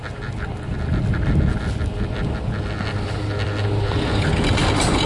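High-speed chairlift in motion: a steady low hum with scattered ticks from the running lift, mixed with wind on the microphone. A louder, rougher, squeaky rattle starts about four and a half seconds in.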